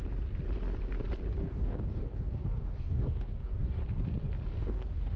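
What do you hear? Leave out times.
Wind buffeting the microphone of a moving bicycle rider: a steady, loud low rumble with scattered light ticks and rattles over it.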